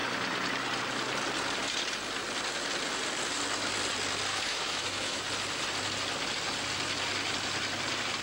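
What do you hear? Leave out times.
McCormick tractor engine running steadily while pulling a working reaper-binder, together with the binder's mechanical clatter as it cuts and ties the grain into sheaves.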